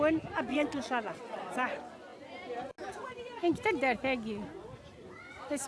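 Speech only: a woman talking, with chatter of other voices around her.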